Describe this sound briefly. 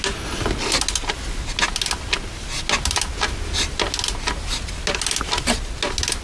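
Hand tools being worked on the engine: runs of rapid clicking.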